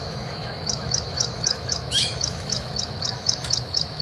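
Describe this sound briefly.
Field ambience of insects and birds.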